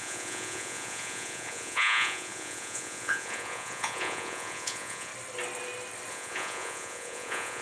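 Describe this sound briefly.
Wet coconut-masala paste frying in hot oil with garlic.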